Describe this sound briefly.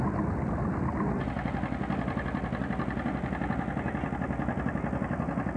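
John Deere two-cylinder tractor engine running with an even popping beat.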